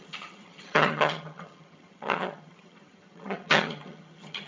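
A welding lead's DINSE plug and heavy cable being handled and pushed into the welder's front socket: three short knocks and rubs, about a second apart.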